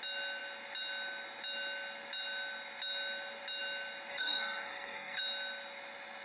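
Locomotive bell sample played by the sound decoder of an ESU H0 model T18 (BR 78) steam locomotive through its small onboard loudspeaker: eight strikes about 0.7 seconds apart, each ringing and dying away, the last a little later than the rest.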